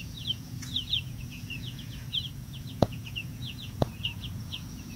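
Chicken chicks peeping softly: quick high chirps that slide down in pitch, several a second. Two sharp clicks sound about a second apart midway.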